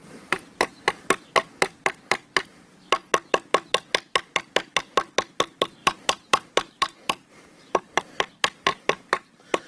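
DPx HEST Folder pocket knife chopping into a small wooden batten, the blade striking the wood in sharp knocks about four times a second. The strikes come in three runs, broken by short pauses about two and a half and seven and a half seconds in.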